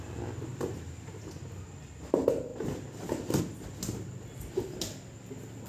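Scattered light knocks and taps, about seven, as a baby crawls and pushes balloons around on a hard stone floor, with the loudest pair close together about two and a half seconds in.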